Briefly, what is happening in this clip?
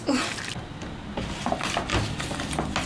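A metal utensil scraping and clinking in a stainless steel bowl as marinated raw beef is mixed by hand.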